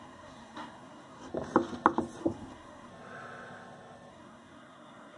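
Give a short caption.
Plywood jaw blocks being handled and set against a plywood vise base: a few light wooden knocks and clacks.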